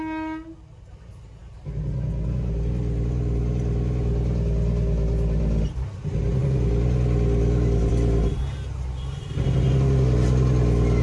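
A heavy truck's air horn blows one steady note at the start and again near the end. In between, the truck's diesel engine runs steadily and eases off briefly twice.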